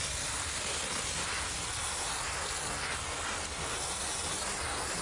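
Garden hose spray nozzle spraying a shower of water onto loose soil: a steady hiss that starts abruptly and holds.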